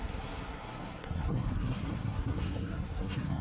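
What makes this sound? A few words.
wind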